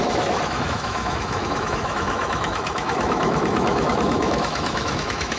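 Diesel farm tractor engine running steadily while driving on the road: a fast, even chugging.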